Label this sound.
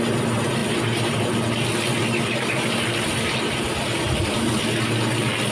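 hose water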